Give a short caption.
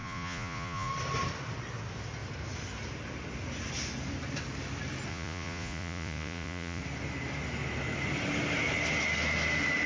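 Buses, a car and a truck driving past close by on a winding road, with engine and tyre noise.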